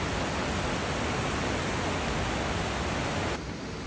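Snoqualmie Falls' water rushing down in a steady, loud, even roar of noise, dropping somewhat in level about three seconds in.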